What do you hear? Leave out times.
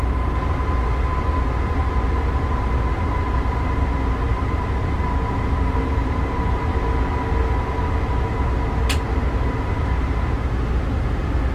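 Class 189 electric locomotive running, heard from inside its cab: a steady low rumble of wheels on track under the whine of the traction drive.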